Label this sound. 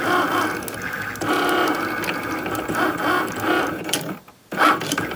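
cutting machine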